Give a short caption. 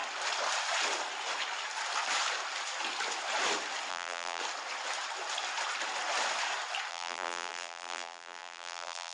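Laundry being washed by hand in a stone wash trough: water splashing and sloshing as cloth is dunked and scrubbed, with a sharper slap now and then.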